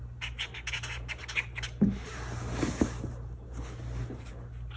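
Black marker drawing on corrugated cardboard: a quick run of short scratchy strokes in the first two seconds, then a few softer ones.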